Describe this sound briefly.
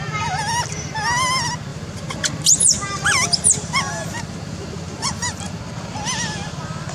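Baby long-tailed macaque screaming in distress.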